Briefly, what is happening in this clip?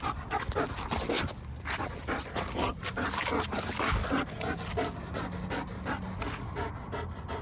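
A German Shepherd-type dog panting quickly, in short fast breaths, with a rubber ball toy held in its mouth, from the exertion of tug-of-war play.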